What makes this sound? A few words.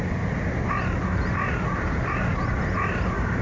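crow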